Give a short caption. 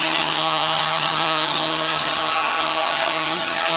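G 54 plaster-spraying machine running steadily with a constant hum, and compressed air hissing at the spray gun as wet plaster is sprayed onto a brick wall.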